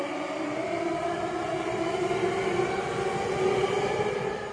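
Saitama Railway 2000 series electric train running, its traction motors giving a whine of several tones that climbs slowly in pitch as the train gathers speed, over a rumble of running gear.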